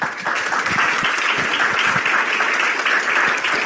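Audience applauding, many hands clapping together; the applause starts abruptly and holds steady.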